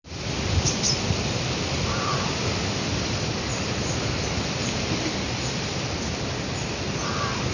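Steady wind noise, an even rushing hiss through the trees. Over it a small bird gives short, high, falling chirps about twice a second from about three and a half seconds in, and a crow caws a few times; two sharp clicks sound about half a second in.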